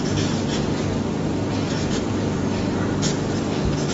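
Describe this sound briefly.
Felt-tip permanent marker writing on paper: faint scratches and squeaks of pen strokes in short runs with pauses between, over a low steady hum.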